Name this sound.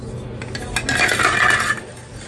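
extruder parts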